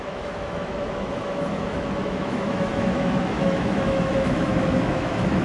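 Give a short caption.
Trains running past on the track with a steady rumble of wheels on rail.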